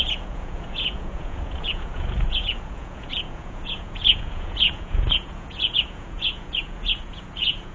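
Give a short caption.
House sparrow chirping.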